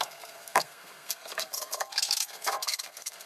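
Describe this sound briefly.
Heating cable being pressed by hand into the studs of a Schluter Ditra Heat uncoupling mat and drawn off its spool: a rapid, irregular run of plastic clicks, taps and scrabbling.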